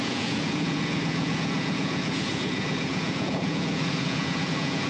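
Large industrial piston air compressors driven by electric motors, running with a loud, steady drone and low hum.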